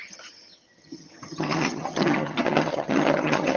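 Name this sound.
toy wheels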